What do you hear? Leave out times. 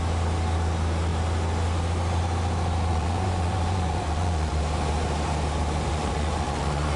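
Cessna 172's piston engine and propeller droning steadily in the cockpit on final approach to landing.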